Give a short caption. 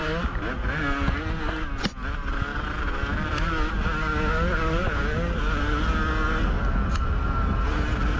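Yamaha YZ250's 250 cc single-cylinder two-stroke engine revving up and down under hard riding, heard onboard, with knocks and rattles as the bike crosses rough ground.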